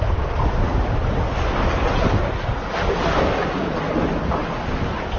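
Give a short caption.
Wind buffeting the microphone over a steady rush of water from a boat under way on open sea.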